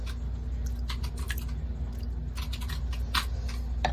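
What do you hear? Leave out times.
Irregular small clicks and taps from a plastic fish cup being handled at a small aquarium, over a steady low hum.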